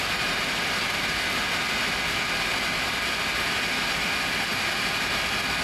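Mori Seiki CNC vertical machining centre running a tiny end mill under flood coolant: a steady high whine over an even hiss of spindle and coolant spray.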